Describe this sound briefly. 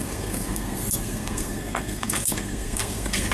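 Clicks and knocks of an old cast-metal grinding machine being handled and turned over in the hands, with three short stretches of hiss.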